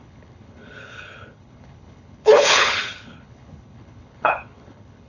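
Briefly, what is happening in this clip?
A man's forceful breaths out during dumbbell chest reps.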